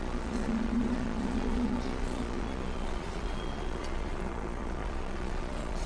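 Steady low electrical mains hum with room noise from the sound system. A single low note is held for about a second and a half near the start.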